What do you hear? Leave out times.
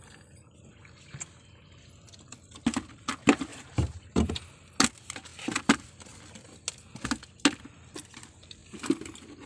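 Small fish dropping into a plastic tub of water and flapping there, with irregular wet slaps, splashes and knocks against the plastic.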